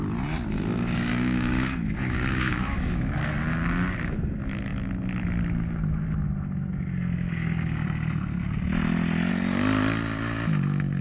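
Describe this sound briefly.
Motocross bike's engine revving as it rides the dirt track, its pitch climbing and dropping again and again as the throttle opens and closes.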